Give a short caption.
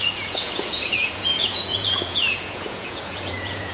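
Songbirds singing.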